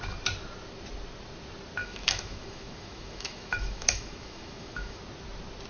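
Chopsticks tapping and clicking against a ceramic plate while food is picked up: about half a dozen light, separate clicks, some with a brief ring from the plate.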